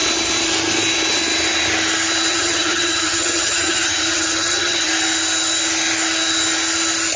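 Cordless drill spinning a paddle mixer in a bucket of buffing compound, running with a steady whine, then stopping suddenly near the end. A quick run of short knocks follows as the paddle is tapped against the bucket rim.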